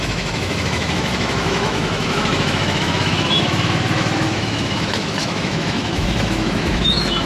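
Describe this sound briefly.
Steady noise of street traffic.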